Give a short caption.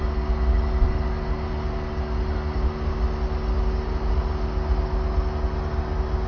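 Vaillant aroTHERM Plus heat pump outdoor unit humming steadily in its defrost cycle, several steady tones over a low rumble, as frost melts off its coil.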